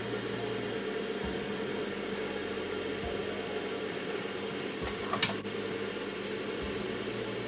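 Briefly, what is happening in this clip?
A stainless pot of water and rice at a rolling boil on a gas stove, giving a steady bubbling hiss.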